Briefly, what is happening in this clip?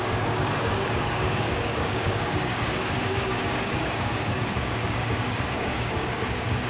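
Diesel railcar engine running and revving up as the single-car train pulls away from the platform.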